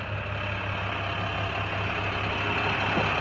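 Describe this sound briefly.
2011 International 4400's DT466 inline-six diesel engine idling steadily, a low even pulsing hum.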